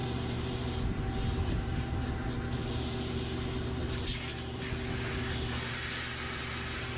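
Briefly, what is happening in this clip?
Eureka canister vacuum cleaner running steadily while its hose nozzle is drawn over a dog's coat, a constant motor hum under a rush of air.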